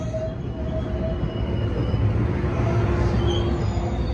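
Metrolink bi-level passenger coaches rolling past close by: a steady rumble of wheels on rail, with thin, steady metallic squeals over it.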